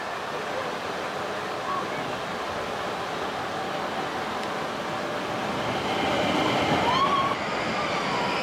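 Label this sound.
roller coaster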